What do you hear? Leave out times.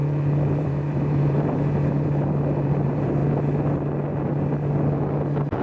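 A small boat's engine running steadily, a low even hum, with wind buffeting the microphone.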